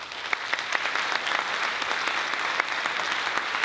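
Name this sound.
audience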